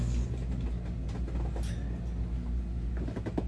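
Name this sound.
handling noise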